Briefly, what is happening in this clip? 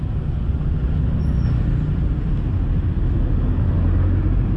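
A large engine running steadily, a low drone whose pitch shifts slightly, with a few short bird chirps above it.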